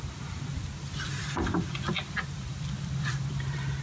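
Steel test plate being lowered back into a plastic bucket of rust-remover bath: a light knock about one and a half seconds in, then a few faint clicks, over a steady low hum.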